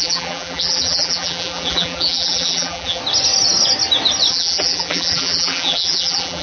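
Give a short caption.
Several young chicks peeping over and over in quick runs of high chirps.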